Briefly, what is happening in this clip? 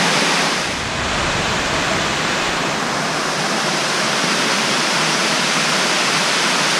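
Benton Falls, a multi-tiered waterfall cascading over stepped rock ledges, rushing steadily as a dense, even wash of falling water.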